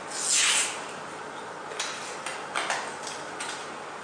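A paper-wrapped can of pizza dough being handled: a brief soft swish, then a few light clicks as it is turned and fingered.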